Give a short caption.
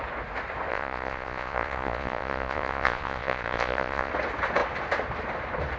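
Large building fire burning: a steady rushing noise dotted with frequent crackles and a few sharper pops.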